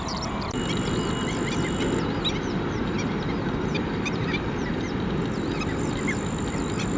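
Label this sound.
birds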